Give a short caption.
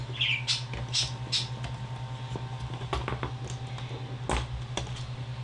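A steady low hum, with scattered clicks, light knocks and short rustles of parts being handled.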